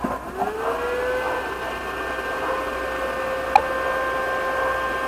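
Mitsuchi inverter welding machine switched on with a click: its cooling fan spins up with a rising whine that levels off into a steady hum. A single sharp click comes about four seconds in.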